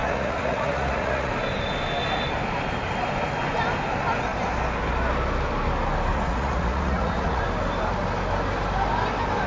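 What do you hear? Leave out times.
Crowd of onlookers talking and shouting over steady street noise.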